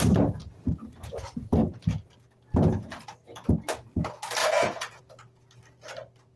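Irregular knocks and thumps close to the microphone, seven or eight in all with quiet between them. The loudest come about half a second in and about two and a half seconds in.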